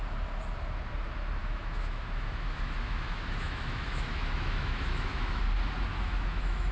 essen, emscherstraße, unter autobahnbrücke
Verkehrsgeräusche der Autobahn an Brücke über Zufahrtsstrasse zur Schurenbachhalde, vormittags
Projekt - Stadtklang//: Hörorte - topographic field recordings and social ambiences